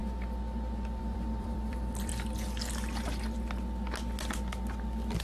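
Soy-sauce and sake marinade trickling and squishing in a plastic zip-top bag as chicken pieces go in, with plastic rustling and a few light clicks. A steady background hum runs underneath and stops about two-thirds of the way through.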